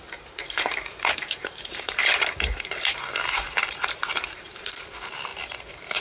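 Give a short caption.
Paper packaging crinkling and tearing in irregular sharp crackles as a glued-on paper backing is peeled off an acrylic keychain by hand.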